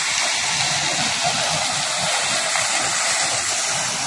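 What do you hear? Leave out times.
Water jets of an ornamental fountain spraying and splashing into its pool: a steady hiss.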